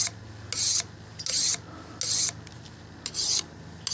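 Fillet knife blade drawn stroke after stroke along a fine-grit Kershaw diamond sharpening stick: six quick rasping strokes, a little under a second apart, each starting with a click, honing the edge keener.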